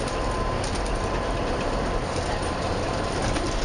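Steady engine and road noise inside a 2005 New Flyer bus with a Cummins diesel engine, cruising at speed.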